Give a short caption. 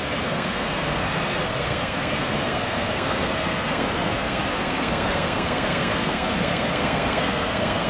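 Steady rushing of High Force waterfall and the River Tees below it.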